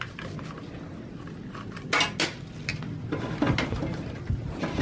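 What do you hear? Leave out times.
Screwdriver taking the screws out of a 3.5-inch hard drive and the drive being handled in its plastic mounting bracket: scattered light metal clicks and plastic knocks.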